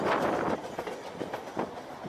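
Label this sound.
steam train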